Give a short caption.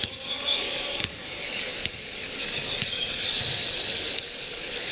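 Basketball game on an indoor court: sneakers squeaking in short high chirps on the floor, the ball bouncing, and players' voices in the background.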